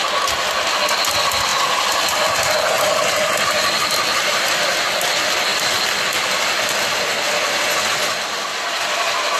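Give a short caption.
O-gauge MTH RailKing Commodore Vanderbilt model steam locomotive and passenger cars running on the track: loud, steady running noise from the wheels and the locomotive's sound system.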